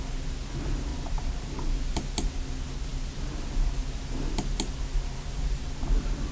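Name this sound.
clicks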